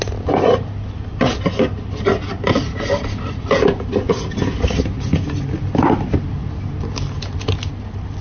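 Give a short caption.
Hands handling a cellophane-wrapped cardboard perfume box: scattered taps, knocks and scrapes as it is moved and turned.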